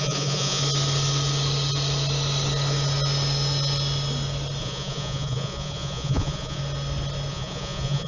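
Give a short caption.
Brushless N2830 motor driving the blower of a 3D-printed ventilator, running steadily at CPAP pressure level 3 with a steady low hum and a high whine.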